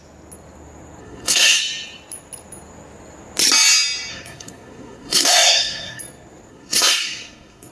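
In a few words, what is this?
pistol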